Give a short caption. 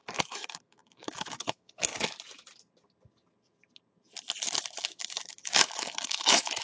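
Foil wrappers of football trading-card packs being torn open and crinkled by hand, in three bouts of crackling with short pauses between.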